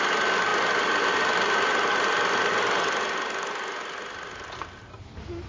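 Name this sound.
machine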